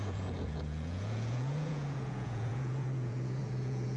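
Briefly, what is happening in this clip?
Four-wheel drive's engine revving under load while towing a camper trailer out of soft sand over traction boards.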